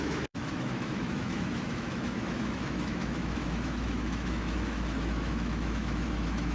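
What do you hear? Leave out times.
HO-scale model train running on its track: a steady rolling hiss of the reefer cars' wheels on the rails.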